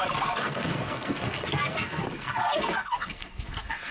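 Farmyard poultry calling over one another in a busy clamour that thins out after about three seconds.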